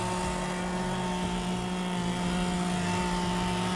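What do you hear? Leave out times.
Model airplane's glow-plug engine running at high speed.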